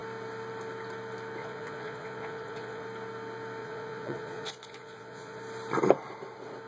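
Steady electrical hum of room tone, with a brief noise about six seconds in.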